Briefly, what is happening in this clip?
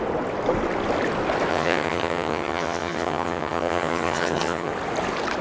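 Small sea waves lapping and washing against shoreline rocks: a steady, even wash of water.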